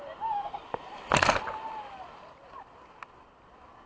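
A sudden, loud splash of water right at the microphone about one and a half seconds in, lasting a fraction of a second, over wave-pool water sloshing and the scattered voices of people in the pool.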